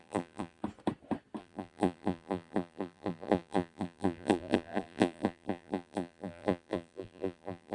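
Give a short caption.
Punch needle stabbing through fabric stretched tight in an embroidery hoop.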